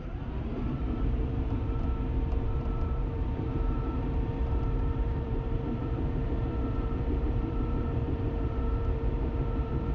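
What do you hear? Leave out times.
Cat D5N XL bulldozer's diesel engine running hard under load, heard from inside the cab, with a steady whine over the low rumble while it pushes dirt.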